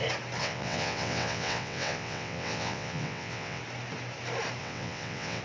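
Large cardboard carton scraping, rustling and knocking as it is slid up off a washing machine, a run of irregular taps and scuffs that thins out in the second half. A steady low hum runs underneath.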